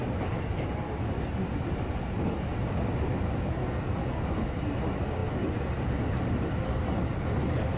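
Steady running noise of an electric commuter train at speed, heard from inside the passenger cabin: a continuous low rumble of wheels on rails.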